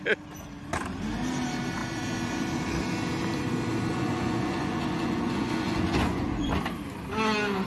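Rear-loader garbage truck's engine and hydraulics under load while the rear cart tipper raises a trash bin. About a second in, the engine speeds up to a steady whining hum. It holds there, then drops away shortly before the end.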